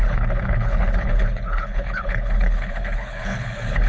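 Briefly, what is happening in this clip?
Speedcar engine heard from the onboard camera, running steadily with a dense mechanical sound.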